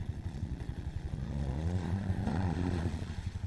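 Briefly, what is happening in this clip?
Honda Rancher 420 ATV's single-cylinder engine running.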